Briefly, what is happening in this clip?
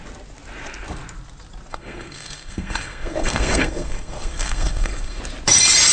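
Scattered footsteps, scuffs and clothing rustle of a person moving carefully through a concrete basement.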